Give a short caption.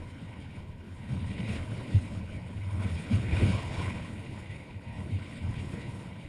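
Wind buffeting the microphone and water rushing and splashing along the hulls of a Wharram Tiki 38 catamaran under sail in choppy sea. The noise is steady.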